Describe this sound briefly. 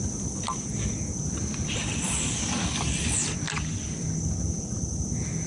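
Steady high-pitched drone of insects, with a few sharp clicks scattered through.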